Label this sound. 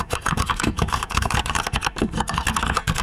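clicking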